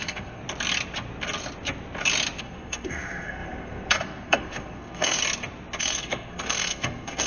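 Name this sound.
ratchet wrench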